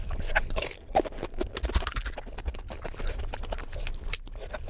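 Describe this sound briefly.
Close-miked eating of panipuri: crisp puri shells cracking under the fingers, crunching and chewing, with wet mouth sounds.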